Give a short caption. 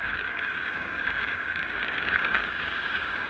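Steady wind and road noise picked up by an action camera riding on a moving bicycle, broken by scattered sharp clicks.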